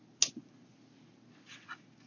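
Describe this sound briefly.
Mostly near silence with a few faint handling sounds of nail stamping: short scratchy strokes and light clicks as polish is applied to a metal stamping plate and the bottle handled.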